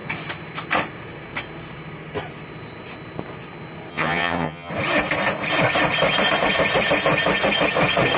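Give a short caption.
JCB Bharat Stage III diesel engine being cranked on its electric starter.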